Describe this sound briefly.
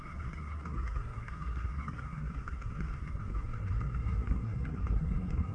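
Model railway train running.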